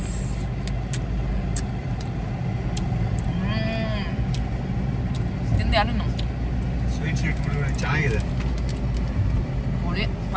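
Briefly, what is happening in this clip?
Steady low rumble of a car driving, heard from inside the cabin.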